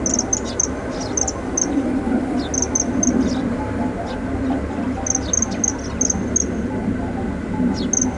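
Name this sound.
cricket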